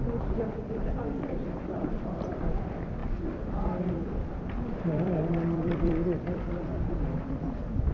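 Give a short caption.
Street ambience on a busy pedestrian street: several people nearby talking indistinctly.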